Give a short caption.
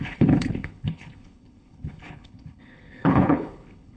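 Hands tossing wet, seasoned raw chicken wings in a plastic mixing bowl.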